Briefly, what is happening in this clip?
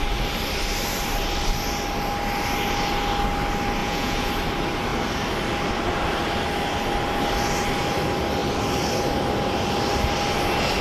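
Airplane engines running.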